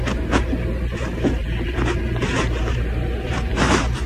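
Steady low rumble of a car on the road heard inside the cabin, with a string of short scratchy rubbing sounds over it, the loudest near the end.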